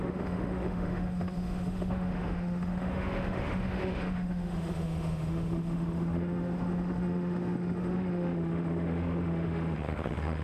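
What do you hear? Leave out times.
DJI Phantom quadcopter's electric motors and propellers buzzing loudly, heard close up through the camera mounted on the drone. The pitch wavers and steps up and down several times as the drone manoeuvres.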